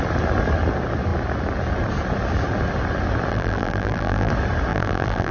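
Steady car-cabin noise from a moving car, mostly low road and wind rumble, with no distinct events.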